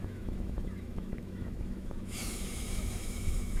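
A long sniff through the nose at a whisky glass, nosing the dram, starting a little after two seconds in and lasting nearly two seconds. A steady low hum runs underneath, with a few faint bird chirps in the first second.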